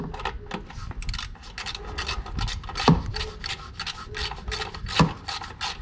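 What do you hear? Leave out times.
Hand socket ratchet turning the oil drain screw on a Yamaha 200 outboard back in.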